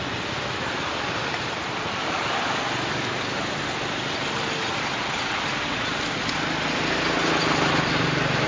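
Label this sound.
background noise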